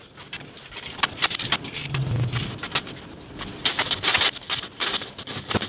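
Scattered knocks and clatter of wooden bed slats being handled on a bed frame, with a brief low hum about one and a half seconds in.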